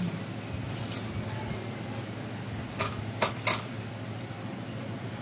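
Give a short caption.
Kalamansi halves squeezed by hand over a stainless steel mesh strainer: faint wet squishing, with a few short, light clicks and taps scattered through.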